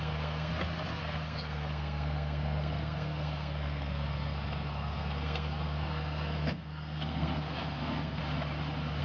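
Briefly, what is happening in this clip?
Bobcat 864 track skid steer's 73 hp diesel engine running steadily as the machine drives and works its bucket.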